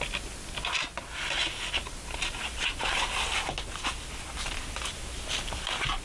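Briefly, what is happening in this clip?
Cardboard packaging of a makeup palette handled and opened: paperboard rustling and scraping, with scattered small clicks and taps.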